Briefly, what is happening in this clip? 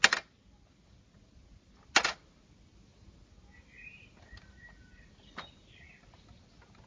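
Small birds chirping in the background.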